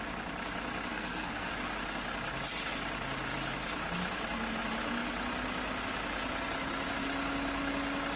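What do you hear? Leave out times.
Heavy truck's diesel engine running while a conveyor-floor trailer unloads sand.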